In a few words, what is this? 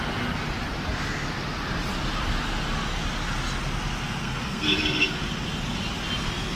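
traffic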